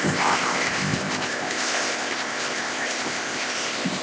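Turbulent white water rushing and churning steadily through a concrete slalom canoe channel, with wind buffeting the microphone.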